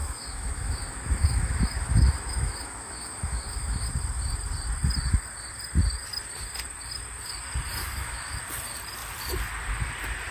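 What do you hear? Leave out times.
Insects chirping in the summer grass.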